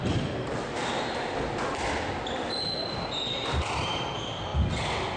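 Squash rally: a string of sharp hits, roughly once a second, as the rubber ball is struck by rackets and smacks off the walls, with short high squeaks of shoes on the wooden court floor between them.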